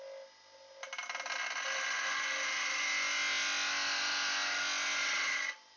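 Bench grinder running with a low hum. At about a second in, a bowl gouge held in a fingernail jig is pressed to the grinding wheel, giving a loud steady grinding hiss for about five seconds as the bevel is sharpened. Near the end it is lifted off and only the grinder's hum is left.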